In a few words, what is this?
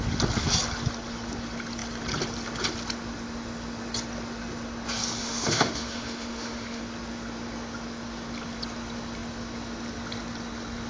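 water splashing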